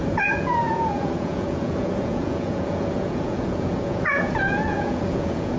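A grey tabby cat meowing twice, about four seconds apart; each meow is short and slides down slightly in pitch.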